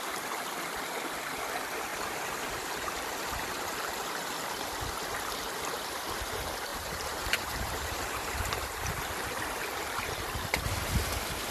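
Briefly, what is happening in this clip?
Meltwater running steadily over glacier ice and gravel, with gusty wind buffeting the microphone.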